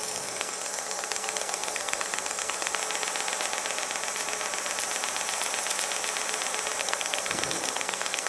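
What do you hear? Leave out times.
TIG welding arc on DC electrode negative, running flat out at 200 amps while cast iron filler rod is fed into a ground-out crack in a cast iron bracket.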